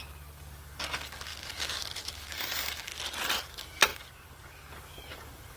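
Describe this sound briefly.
Electric drill boring a pilot hole for a lag bolt into a log floor joist.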